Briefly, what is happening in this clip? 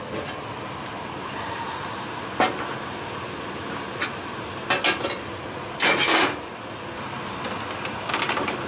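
York gas furnace's blower fan running steadily without heat, the furnace locked out on an open high-limit switch, while its sheet-metal access door is pulled off and handled with a string of sharp metal clanks and rattles.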